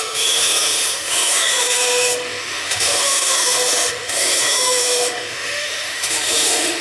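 Handheld electric angle grinder grinding steel on a rickshaw body frame, the motor's whine rising and falling as the disc bears on the metal and eases off several times.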